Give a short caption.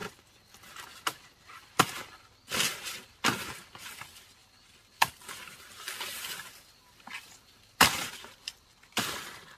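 Plant material being cut and handled by hand.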